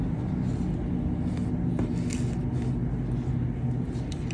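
Steady low hum of room tone, with a few faint scratchy ticks from hands working wool yarn through a rug fringe with a metal needle, about two seconds in and again near the end.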